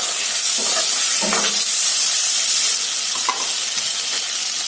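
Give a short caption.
Onions and green capsicum sizzling in hot oil in a steel kadhai.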